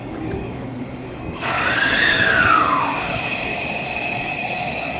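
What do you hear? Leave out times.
Hanshin 5700-series electric commuter train moving through the station.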